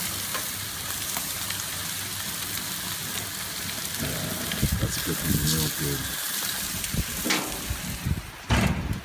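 Steady sizzling hiss from foil packets of trout and vegetables cooking on a barbecue grill, with a sharp, loud knock near the end.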